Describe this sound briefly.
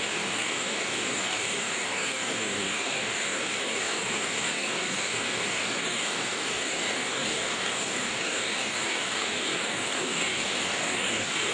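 Small waterfall cascading over rocks into a stream, a steady, even rush of water.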